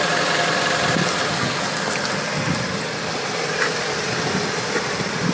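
2012 Mazda 6 engine idling steadily while parked, heard from beside the front wheel. The owner is chasing a recurring idle noise that he suspects comes from a loose seal where the exhaust joins the muffler.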